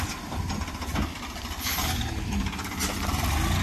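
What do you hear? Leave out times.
Diesel tractor engine running, louder and quieter by turns, with scattered knocks and clatters.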